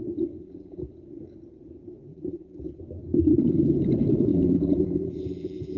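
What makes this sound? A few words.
scuba regulator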